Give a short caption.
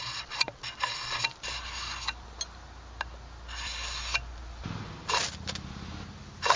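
Ferrocerium rod scraped hard along the spine of a Hemlock ARES knife, throwing sparks onto wood shavings.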